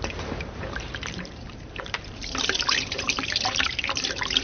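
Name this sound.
water basin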